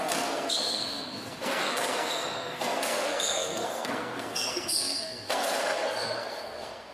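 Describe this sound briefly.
Racketball rally on a squash court.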